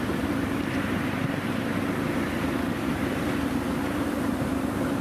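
Ride-on miniature railway train running along its track, heard from on board: a steady rumble of the locomotive and wheels on the rails.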